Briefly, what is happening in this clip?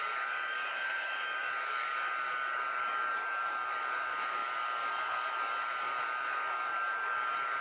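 Pratt & Whitney JT9D-7 turbofan of a Boeing 747-200 running steadily: a loud, even jet rush with a strong whining tone made of several close pitches.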